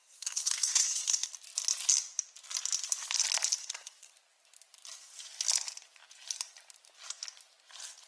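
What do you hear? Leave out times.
Silicone spatula stirring stiff cookie dough in a stainless steel bowl, folding in chocolate chips: a run of squishing, scraping strokes against the bowl at an uneven pace.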